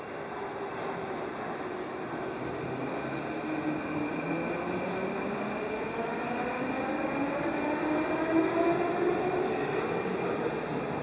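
81-71 metro train pulling out of the station, its traction-motor whine rising steadily in pitch as it gathers speed. A brief high squeal is heard about three seconds in.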